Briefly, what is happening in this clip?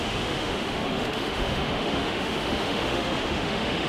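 Ocean surf breaking and washing up a sandy beach as a steady rush.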